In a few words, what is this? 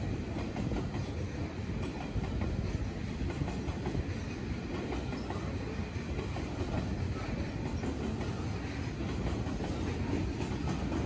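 train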